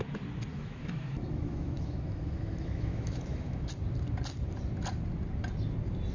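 Steady low rumble like distant road traffic, with about half a dozen sharp clacks from about three seconds in, as a bundle of dry bamboo reeds is worked against a blade set in a wooden block.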